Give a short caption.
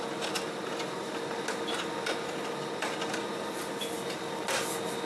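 Screws being driven back into a UPS battery pack's metal casing: scattered sharp clicks and taps of the screws and screwdriver.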